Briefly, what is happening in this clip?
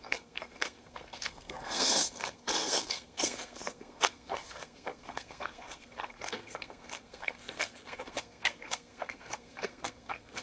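Close-miked chewing and biting of a person eating, a steady run of wet mouth clicks and smacks.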